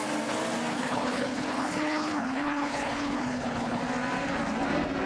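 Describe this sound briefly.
A pack of 1600-class autocross buggies racing on a dirt track, their engines holding a steady high-revving drone.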